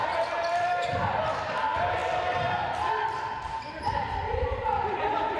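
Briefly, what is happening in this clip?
A basketball bouncing repeatedly on a hardwood gym floor during live play, under shouting voices from players and spectators, all echoing in a large gymnasium.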